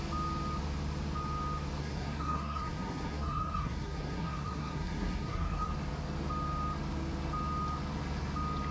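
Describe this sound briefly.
Reversing alarm on a JCB Pothole Pro beeping at an even rate over the machine's diesel engine running steadily.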